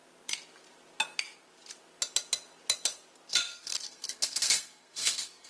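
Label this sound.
measuring spoon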